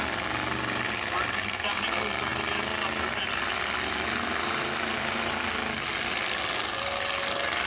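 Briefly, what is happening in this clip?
Several full-size demolition derby pickup trucks' engines running and revving together, their pitches rising and falling as they move around the arena.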